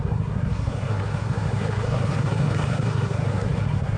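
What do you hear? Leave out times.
Mercedes-Benz engine idling.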